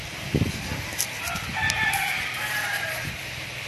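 A rooster crowing once, a single call about two seconds long starting around one and a half seconds in. A brief low thump comes shortly before it.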